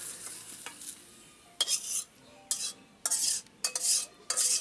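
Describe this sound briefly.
Metal spatula scraping and clanking against a black wok and a steel colander as fried taro stems are scraped out of the hot pan.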